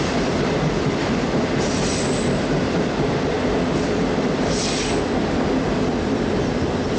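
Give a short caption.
Freight train cars rolling across a steel trestle: a steady loud rumble of wheels on rail and ringing bridge steel.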